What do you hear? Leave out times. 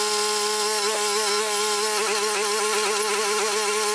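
Toro rental stump grinder's small gasoline engine running steadily while its cutter wheel grinds down a stump.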